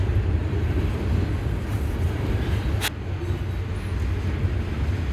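A steady low rumble, with a single sharp metallic click about two and a half seconds in as a timing idler gear is lifted off its shaft on the engine's front gear case.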